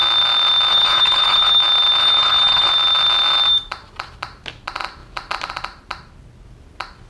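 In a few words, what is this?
Geiger counter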